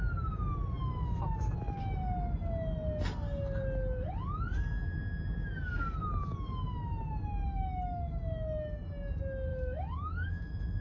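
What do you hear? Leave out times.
American police car siren on wail.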